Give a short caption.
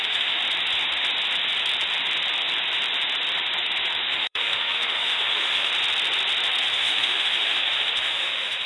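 Small mountain waterfall pouring over rock into a plunge pool: a steady rush of falling water.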